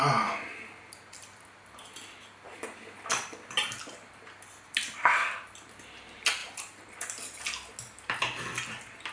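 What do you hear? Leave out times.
Knife and fork clicking and scraping on a plate, with close-up chewing of rice and chicken: a scatter of faint sharp clicks and a few louder mouth noises.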